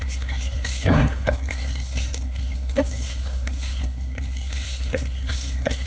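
A baby monkey swallowing milk from a plastic cup, with soft gulps and small clicks every second or so. There is a brief voiced sound about a second in.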